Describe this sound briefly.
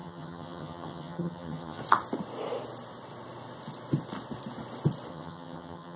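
A cat's paws thudding on carpet as it pounces after a laser dot: a few soft, short thumps.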